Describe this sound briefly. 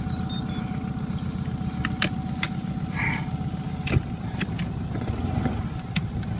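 Small outboard motor idling steadily, with a few light knocks.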